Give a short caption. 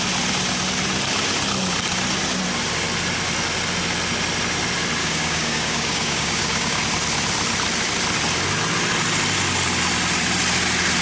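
Off-road 4x4 engine running.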